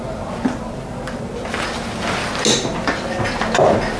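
Handling noise as a backpack is closed and set down: faint rustling, then two sharp knocks about a second apart in the second half, the second the loudest.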